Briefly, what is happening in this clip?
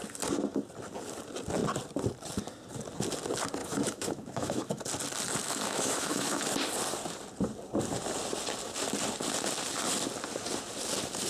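Plastic shipping mailer and cardboard packaging being torn open and handled, with irregular crinkling and crackling of the plastic wrap and rustling cardboard.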